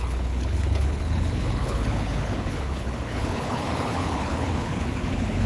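Road traffic: several cars and a van driving over a level crossing close by, engines running with tyre noise on wet tarmac, swelling as a vehicle passes near about two-thirds of the way in.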